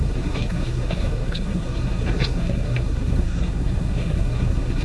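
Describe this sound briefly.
A person chewing a soft stuffed pizza-dough bite with the mouth close to the microphone, small wet clicks throughout, over a steady low hum inside a car.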